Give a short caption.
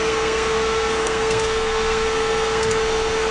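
Steady electrical hum holding one even mid-pitched tone over a faint hiss.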